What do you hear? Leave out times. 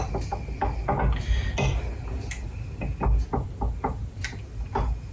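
A spoon tapping and scraping sticky bread starter out of a measuring cup over a stainless steel stand-mixer bowl: a string of irregular light clicks and knocks.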